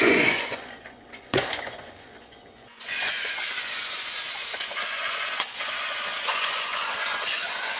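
A couple of knocks as a plastic bowl is handled and set down. About two and a half seconds in, a kitchen faucet starts a steady stream of water over salted cucumber slices in a plastic colander in a stainless steel sink, rinsing off the salt.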